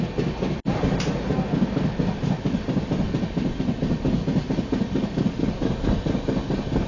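Passenger train with LHB coaches running along the track: a steady rolling rumble with fast wheel clatter over the rails. It briefly cuts out about half a second in.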